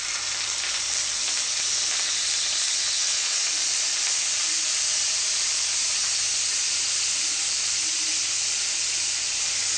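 Salmon fillet sizzling skin-side down in a hot oiled pan: a steady, loud frying hiss that swells up within the first second as the fish goes in and then holds.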